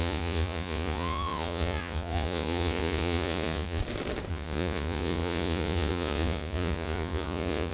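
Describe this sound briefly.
Aerial fireworks shells bursting and crackling in rapid, nearly continuous succession.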